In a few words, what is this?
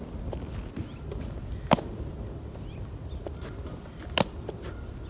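roller skates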